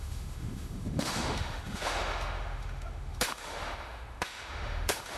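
Rifle fired four single shots at uneven intervals, the first about a second in, each shot echoing, over a steady low rumble.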